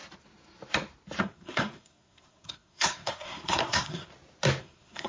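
Ink blending tool being tapped on an ink pad and dabbed along the edges of paper to distress them with ink: a string of irregular sharp taps.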